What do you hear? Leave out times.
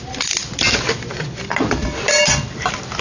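Screwdriver turning screws out of a vacuum cleaner motor's metal end plate.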